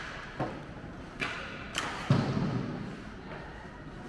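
Ice hockey play: several sharp clacks of sticks and puck on the ice, with a heavier thud about two seconds in, the loudest of them.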